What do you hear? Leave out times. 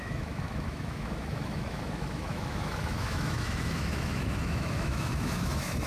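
Steady road noise heard from a moving motorbike: a low rumble of engine, tyres and wind on the microphone.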